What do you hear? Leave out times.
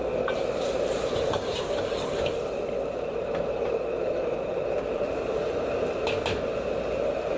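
Brown sauce bubbling and sizzling in a wok with chicken pieces, over the steady rush of a gas wok burner.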